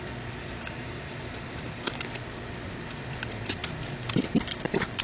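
Small sharp clicks of a metal tool and plastic pins against a Nikon 70-200mm f/2.8 lens barrel as the pins are pushed back into their holes: a single click a little past one and a half seconds in, then a quick run of about five clicks near the end.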